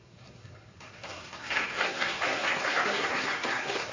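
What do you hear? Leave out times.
Audience applauding.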